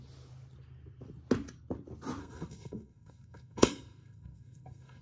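A plastic pet-wipes canister being opened and a wet wipe pulled out: a few sharp clicks and snaps from the lid, the loudest a little before four seconds in, with soft rustling in between.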